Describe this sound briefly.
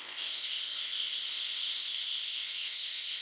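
Freewheeling rear hub of a 2012 Fit Aitken 2 BMX bike, its pawls clicking so fast that they run together into a high buzz as the wheel spins.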